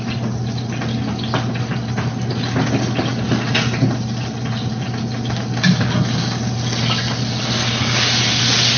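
Garlic and red pepper flakes sizzling in butter and oil in a stainless steel skillet: a steady hiss that grows louder near the end as the pan comes closer, with a few light knocks.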